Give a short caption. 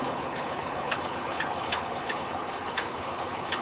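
An engine running steadily.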